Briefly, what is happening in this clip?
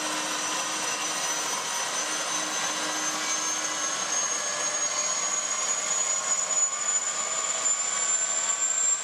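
Aérospatiale SA 342 Gazelle helicopter running on the ground, its Astazou turboshaft and rotor giving a steady high turbine whine that rises slowly in pitch as the engine winds up.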